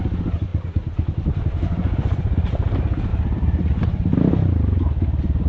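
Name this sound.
engine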